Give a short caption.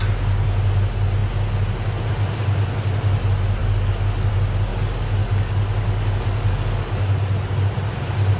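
Swapped-in 5.7 Hemi V8 engine idling steadily.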